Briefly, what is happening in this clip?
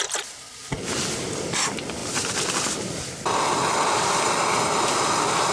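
A backpacking canister stove burning with a steady hiss, in two stretches.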